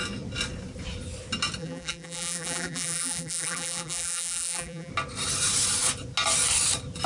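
A marker pen drawn along a steel flat bar lying on a steel plate, marking the bar out: a run of short, irregular rubbing strokes, each under a second long, the strongest about halfway through.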